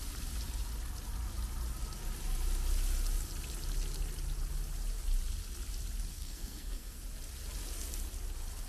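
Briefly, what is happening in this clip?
Water spray falling like rain onto the soil, mulch and stones of a freshly planted pine's bed: watering it in. A steady hiss of falling drops with a low rumble beneath.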